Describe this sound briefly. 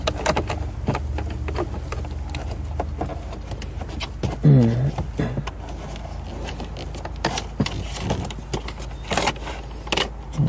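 Irregular light clicks and rattles of a cable and its plastic connectors being fed down through the dashboard, knocking against the plastic trim.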